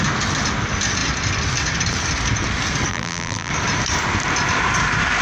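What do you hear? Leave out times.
Road traffic passing.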